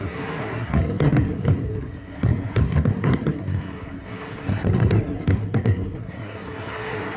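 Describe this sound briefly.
Aerial firework shells bursting in quick succession: many overlapping sharp bangs, with a crackling hiss filling the gaps between them.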